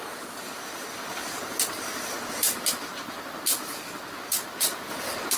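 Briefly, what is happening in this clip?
Two Beyblade spinning tops whirring in a plastic stadium, with sharp clicks as they strike each other and the stadium wall.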